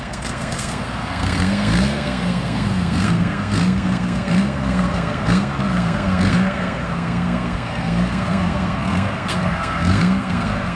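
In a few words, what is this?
car engine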